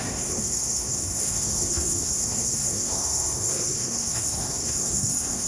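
Steady high-pitched shrilling of insects, with a low hiss underneath and a few faint short calls.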